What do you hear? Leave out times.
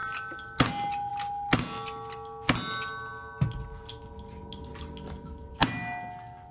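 Gunshots hitting steel targets, each shot followed at once by the ringing clang of the struck plate.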